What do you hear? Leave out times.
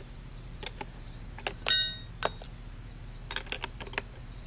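A wrench clicking and clinking against the bar nuts of a cordless chainsaw, a few light clicks scattered through.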